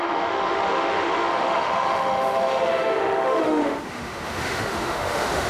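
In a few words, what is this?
train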